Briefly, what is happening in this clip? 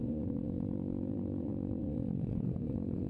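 125cc pit bike engine running under way.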